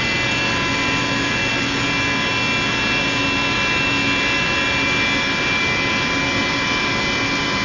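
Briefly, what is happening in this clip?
5-axis CNC machine spindle running steadily with a high whine as its cutter machines a high-density urethane (butterboard) mold, played back through room speakers.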